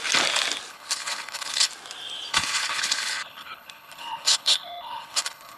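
Shovel blade chopping into leaf litter and soil a few times, the sharpest strikes about half a second and two and a half seconds in. From about halfway on, a metal detector gives short, quiet beeps at a couple of pitches as it picks up buried metal.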